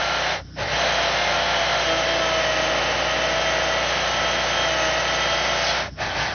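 Stihl corded electric chainsaw running and cutting through the end of a timber beam. The motor noise drops out briefly about half a second in, then stutters and stops near the end.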